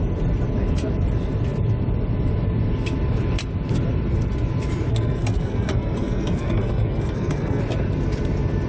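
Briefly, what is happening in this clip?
Cabin noise of a jet airliner rolling along the runway just after landing: a steady rumble of wheels and engines with a low hum, broken by scattered clicks and rattles from the cabin.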